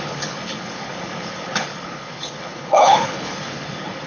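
Close-range Wing Chun sparring: a few faint taps and scuffs of arm contact and footwork, then one loud, sharp, short sound about three seconds in, from a strike landing or a grunted exhale.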